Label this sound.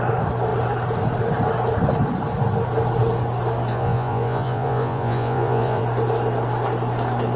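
cricket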